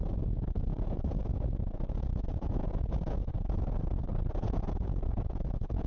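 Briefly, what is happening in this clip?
Boat running across open water, a heavy steady rumble with wind rushing on the microphone.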